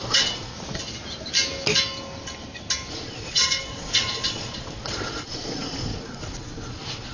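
Sharp metallic clicks and clinks from the fuel tank lid being worked open on a vintage Massey Ferguson tractor. The loudest click comes about one and a half seconds in and leaves a faint ring.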